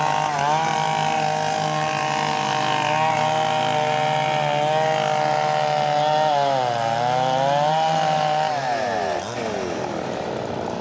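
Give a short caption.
Chainsaw running at high revs while cutting up a fallen tree.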